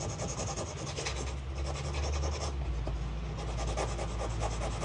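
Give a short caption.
Coarse 150-grit sandpaper on a hand sanding stick rubbed back and forth against the edge of an acrylic amulet frame: a steady scratchy sanding.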